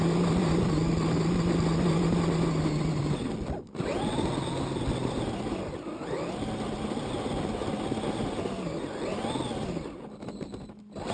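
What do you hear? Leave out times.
1:10-scale RC car driving, heard from its onboard camera: motor and gear whine rising and falling with the throttle.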